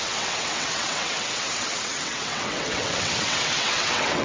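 F/A-18 fighter's jet engines at full power during a steam catapult launch: a steady, even rushing hiss with no distinct tones.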